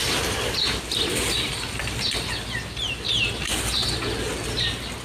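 Small birds chirping in short high calls, several of them sliding down in pitch, with two sharp clicks, the louder one about three and a half seconds in.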